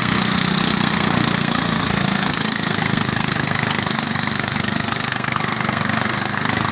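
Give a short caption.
Ride-on garden tractor's engine running steadily while mowing long grass.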